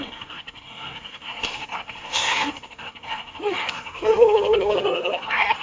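Field frogs calling: a steady, high, fast-pulsed chorus throughout, and one longer, lower call of about a second and a half starting a little after the midpoint, the loudest sound. A brief rustling swish comes about two and a half seconds in.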